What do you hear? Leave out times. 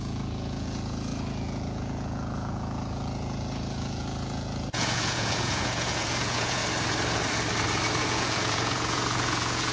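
Small engine of a walk-behind wheat reaper running steadily as the machine cuts standing wheat.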